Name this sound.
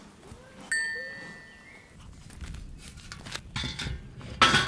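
metal grill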